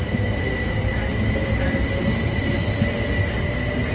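Southern Class 377 Electrostar electric multiple unit passing at close range: a steady rumble of wheels on rail, with a high steady whine and a lower motor whine that rises slowly in pitch as the train picks up speed.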